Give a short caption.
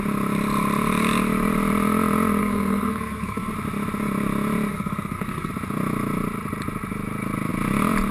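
2006 Honda CRF250R dirt bike's single-cylinder four-stroke engine running as it is ridden along a trail.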